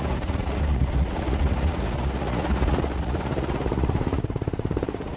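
NH90 Caïman twin-turboshaft helicopter flying low past, a steady rumble of rotor and turbine noise. About two-thirds of the way in, a fast, even rotor-blade beat comes through as it passes close.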